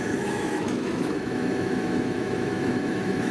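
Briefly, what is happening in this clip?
Powered riveting machine running with a steady, fast mechanical rattle, heard as a video played back.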